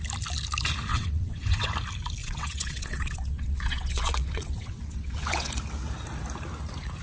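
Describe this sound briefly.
Shallow paddy water splashing, sloshing and trickling as a woven basket trap is scooped through it and lifted out to drain, with scattered drips and small splashes from wading feet.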